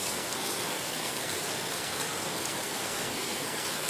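Heavy rain falling steadily: a dense, even hiss with scattered drop ticks.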